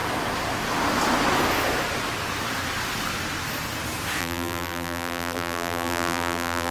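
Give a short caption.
2007 Honda CB1300 Super Touring's inline-four engine idling steadily through a Moriwaki aftermarket muffler.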